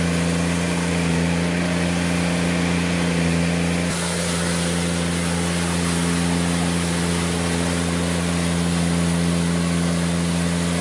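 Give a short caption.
A Polaris Brutus utility vehicle's diesel engine runs at a steady speed, driving a PTO rotary snow broom. The spinning broom brushes over the pavement with a steady hiss.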